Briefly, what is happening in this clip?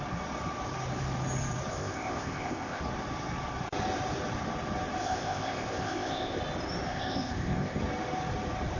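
Sawmill machinery running steadily: a continuous low rumble with a steady whine above it.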